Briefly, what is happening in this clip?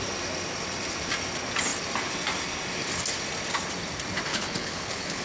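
Demolition-site machinery running steadily, with scattered clanks and knocks of rubble and metal.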